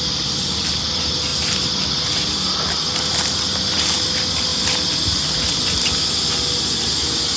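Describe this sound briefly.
Steady, high-pitched chorus of insects chirring without a break.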